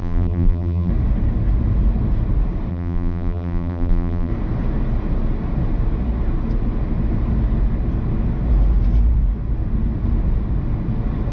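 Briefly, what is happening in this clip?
Car driving at a steady speed: a continuous low tyre and road rumble.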